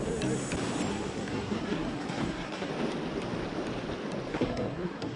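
Whitewater of a river rapid rushing and churning around a canoe's hull, a steady wash of fast water.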